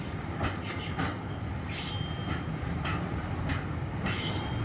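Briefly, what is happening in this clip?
Loaded steel-coil freight wagons rolling past: a steady rumble of wheels on rail with a rapid run of sharp clicks as the wheels cross rail joints.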